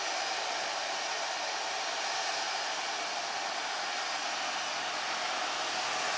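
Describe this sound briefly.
Twin rear-mounted turbofan engines of a business jet running at taxi idle: a steady rushing hiss with a faint high whine on top.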